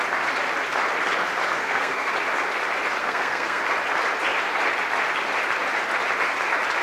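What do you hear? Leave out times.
An audience applauding steadily and without a break, many hands clapping at once.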